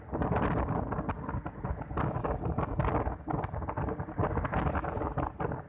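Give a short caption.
Wind buffeting the microphone over the steady hum of a moving vehicle's engine.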